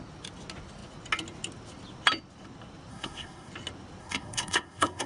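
Brake pad being pushed into the caliper bracket by hand: scattered light metal clicks and taps as the pad seats in its pad clips. There is a sharper click about two seconds in and a run of quick clicks near the end.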